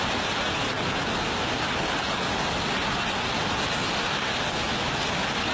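Tsunami floodwater surging through, a loud steady rushing noise of churning water.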